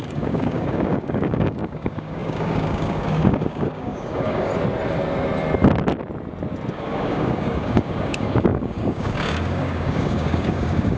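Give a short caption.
Type 96 wheeled armoured personnel carrier's diesel engine running as the vehicle drives, heard from atop the hull. The engine note rises and falls with the throttle over a steady rumble of road noise.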